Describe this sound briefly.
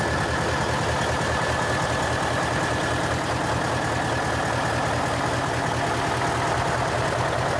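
Scania R142's 14-litre V8 diesel idling with a fast, even low pulsing and a faint steady whine.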